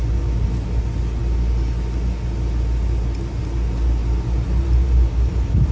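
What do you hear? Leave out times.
Steady low background rumble with a faint hum.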